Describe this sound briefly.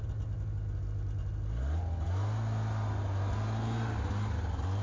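Snowmobile engine running on the move.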